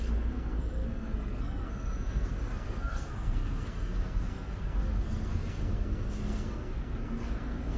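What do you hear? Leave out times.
Steady city street traffic: a continuous low rumble of cars passing on a multi-lane road.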